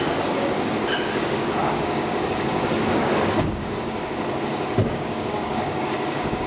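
Gas-heated continuous frying machine running: a steady mechanical rumble with a hum through it. It drops slightly about three and a half seconds in, and a single knock comes about four and a half seconds in.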